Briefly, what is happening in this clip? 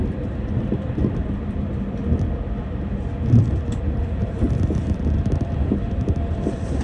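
Train running on rails.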